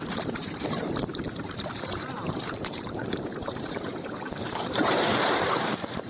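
Lake water sloshing and splashing around a swimming elephant's head, with wind buffeting the microphone. A louder rushing surge comes about four and a half seconds in and lasts about a second.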